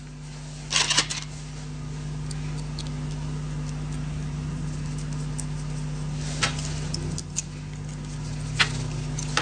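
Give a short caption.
Small metal parts being handled by hand: scattered clicks, taps and clinks, with a few scraping stretches, as an aluminium tool-height-setter block and a steel shank are fitted together. A steady low hum runs underneath.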